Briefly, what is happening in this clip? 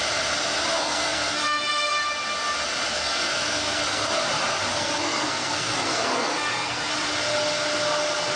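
CNC router's high-speed spindle whining steadily as its bit cuts into an MDF sheet, with a continuous hiss of cutting underneath; the whine's pitch shifts slightly now and then as the load changes.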